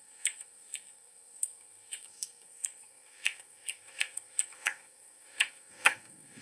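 Keys of a backlit computer keyboard being typed, slow and uneven, roughly two or three sharp clicks a second.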